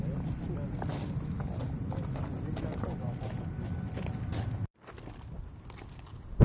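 Low, steady rumbling on a handheld phone's microphone as it is carried over the ground. It cuts out abruptly about four and a half seconds in, giving way to quieter rustling and one sharp knock near the end.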